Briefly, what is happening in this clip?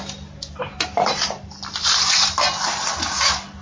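Hands working a crumbly ghee-and-jaggery ladoo mixture in steel and brass plates: a few light clinks and knocks of the metal vessels.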